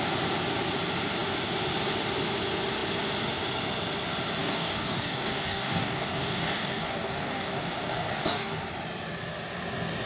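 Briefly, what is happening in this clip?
New Holland CR9.90 combine harvester running under load while harvesting wheat, a steady dense machine noise of engine and threshing.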